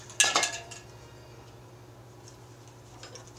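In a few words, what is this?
spray can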